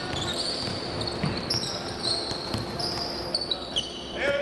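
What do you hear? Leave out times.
Basketball dribbled on a hardwood gym floor, with sneakers giving short high squeaks as players cut and run, in the echo of a large indoor hall; players' voices call out now and then.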